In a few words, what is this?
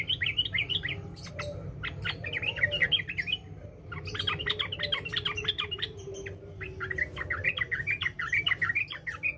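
bulbul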